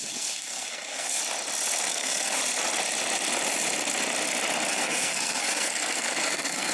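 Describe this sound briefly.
Engine and propeller of a radio-controlled Yak 54 aerobatic model plane.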